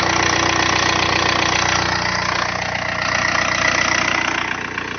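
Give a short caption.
VW Golf IV's 1.9 TDI (ALH) direct-injection turbodiesel idling steadily with an even diesel clatter. It is fitted with a turbo from the 96 kW TDI and Sprint 764 injectors.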